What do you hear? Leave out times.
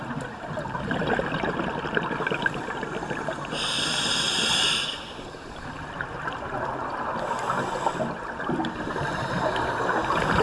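Scuba diver breathing through a regulator underwater.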